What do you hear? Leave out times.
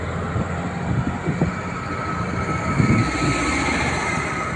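Road traffic passing close by: a van, cars and motorcycles going past with steady tyre and engine noise.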